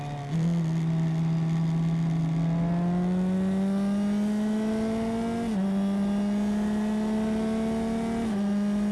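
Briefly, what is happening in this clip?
Onboard sound of a Formula 2000 open-wheel race car's engine at high revs, its pitch climbing through the gears with a sudden drop at each upshift.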